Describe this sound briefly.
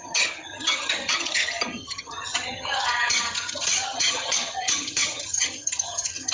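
Metal ladle clinking and scraping against a stainless steel pan as garlic cloves are stirred in a little hot oil, many sharp clinks in quick runs. A faint hiss of the garlic starting to fry runs underneath.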